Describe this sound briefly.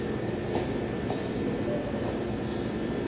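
Steady low rumbling background noise with a faint hum, broken by a few faint sharp snaps.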